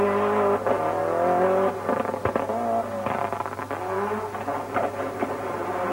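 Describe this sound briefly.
Group A Toyota Celica rally car's turbocharged four-cylinder engine revving hard, its pitch rising and falling several times as it is driven flat out through a tight stage.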